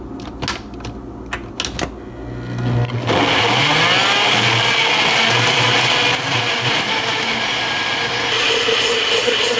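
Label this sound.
blender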